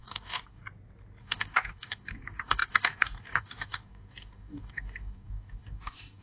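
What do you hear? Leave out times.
Typing on a computer keyboard.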